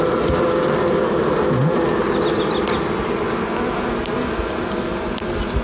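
Honeybees buzzing on the open comb of a top-bar hive: a steady, even hum from the colony that fades a little toward the end. Two faint sharp ticks come in the second half.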